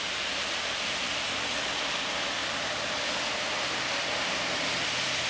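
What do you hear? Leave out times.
Steady rushing water noise of traffic driving through a flooded road, tyres throwing up sheets of spray.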